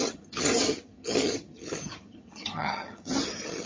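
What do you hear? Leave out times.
Ramen noodles being slurped.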